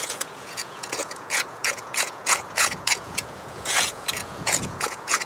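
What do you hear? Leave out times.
Repeated short scrapes of a steel pointing tool drawing mortar off a trowel and pressing it into brick joints.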